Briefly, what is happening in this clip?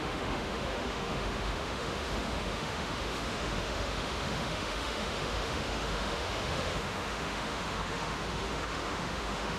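Mountain stream cascading over boulders in small waterfalls close by: a steady, unbroken rush of water.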